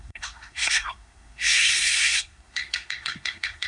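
Green budgerigar making small sounds: a brief chirp, a raspy hiss just under a second long, then a quick run of sharp clicks.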